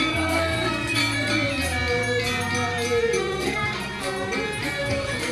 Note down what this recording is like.
Hakka Culture Traditional Ceremony, Binaural recordings, Sony PCM D50 + Soundman OKM II